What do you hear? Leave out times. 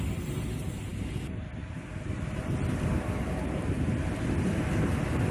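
Wind buffeting the microphone, a steady rough rumble, over the noise of road traffic.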